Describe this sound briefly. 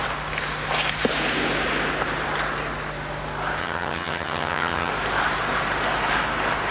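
Ice hockey skates scraping and gliding on rink ice.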